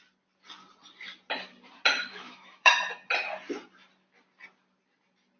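Metal spoon clinking and scraping against a stainless steel pot and plates while stew is served: a handful of short clinks over a couple of seconds, the loudest ringing briefly, with a faint steady low hum underneath.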